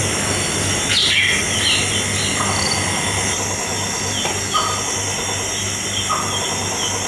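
Night ambience: a steady high-pitched chorus of crickets and other insects, with short chirping calls repeating about once a second, the loudest about one and a half seconds in.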